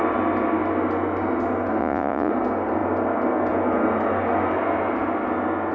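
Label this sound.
gong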